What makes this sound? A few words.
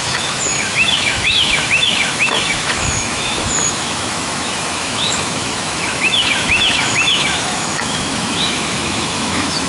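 turkey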